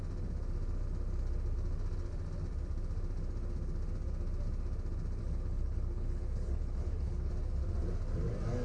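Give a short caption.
Idling engine of an MGB GT, a steady low running sound heard close up from the bonnet.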